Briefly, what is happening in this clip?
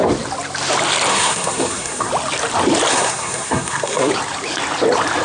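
Small waves lapping and splashing against the hull of a small boat.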